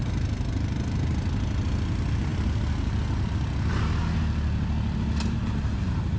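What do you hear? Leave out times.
ATV engines running with a steady low rumble.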